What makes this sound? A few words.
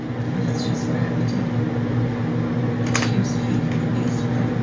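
hum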